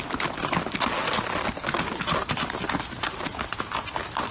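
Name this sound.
horse hooves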